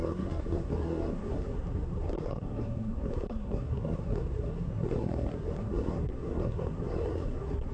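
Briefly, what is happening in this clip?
Honda CRF70 pit bike's small four-stroke single-cylinder engine running under throttle while the bike is ridden in a wheelie.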